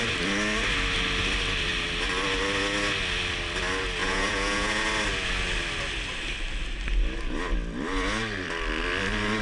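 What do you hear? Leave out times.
Kawasaki KX500 two-stroke single-cylinder motocross engine under hard riding on ice, its note climbing and dropping again and again as the throttle is opened and closed through the corners, over a steady hiss.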